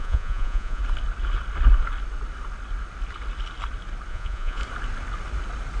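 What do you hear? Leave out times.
Canoe in swift river current: a steady rush of moving water around the hull and paddles, over a low steady rumble.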